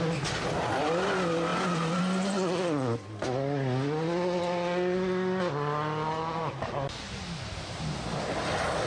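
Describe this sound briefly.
Rally car engines revving hard as the cars pass on a gravel stage, the note rising and falling again and again through gear changes.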